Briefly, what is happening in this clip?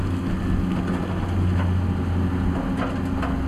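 Heavy diesel machine's engine running steadily while big rocks grind, scrape and clatter against each other and the steel.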